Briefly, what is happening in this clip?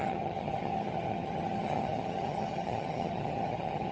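Steady low hum with a faint rumble: continuous background noise in the room.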